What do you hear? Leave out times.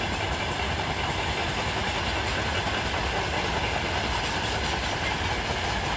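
Freight train wagons rolling past on the rails, a steady rumble of wheels on track.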